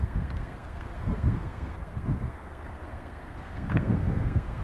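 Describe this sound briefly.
Wind buffeting the microphone in irregular gusts, a low rumble that swells and falls.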